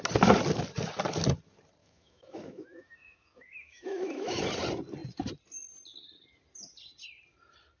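A Carson RC crawler clawing up a steep dirt and root bank in two bursts of throttle, its tyres and drivetrain scrabbling, the first burst loudest. Birds chirp in the gaps.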